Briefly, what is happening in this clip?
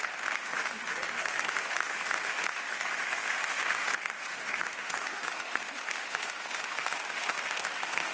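Large audience applauding steadily and loudly for a sustained stretch.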